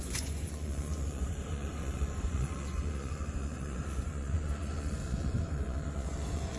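Steady low outdoor rumble, with a few faint clicks about half a second in.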